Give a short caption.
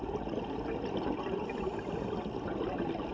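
Underwater scuba breathing through a regulator.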